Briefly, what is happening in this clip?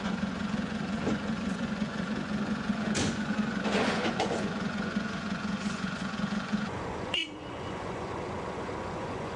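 An approaching rail vehicle runs with a steady engine drone, with a few short clanks.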